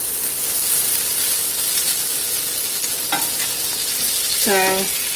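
Omelette sizzling in a frying pan while a spatula and fork push and fold it, with a short click about three seconds in.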